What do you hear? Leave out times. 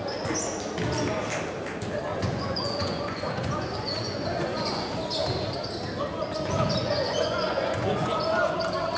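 Live basketball game sound in a large arena hall: a basketball bouncing on the hardwood court amid indistinct shouts and chatter from players and spectators, all with a hall echo.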